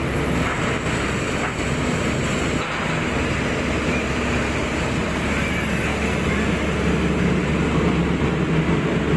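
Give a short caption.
Kobelco SK200 hydraulic excavator's diesel engine running steadily during a performance test, now starting and running after a wiring repair.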